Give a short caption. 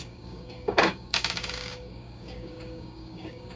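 Small metal screws set down on a hard desk: a sharp click.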